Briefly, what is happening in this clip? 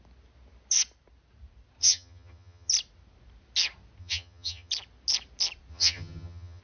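Cockatiel giving short, high chirps, single or in quick runs of up to four, about seventeen in all with pauses between.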